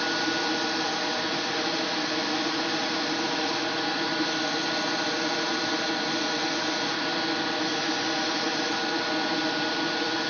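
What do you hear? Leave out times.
Gravity-feed airbrush spraying paint.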